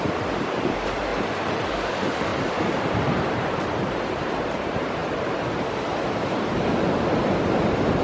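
Sea surf washing in steadily with wind buffeting the microphone, an even rushing noise with a low, gusty rumble that grows a little louder near the end.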